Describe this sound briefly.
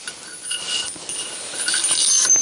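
Small steel parts of a lathe's 5C drawbar and thrust-bearing assembly clinking against each other as it is taken apart.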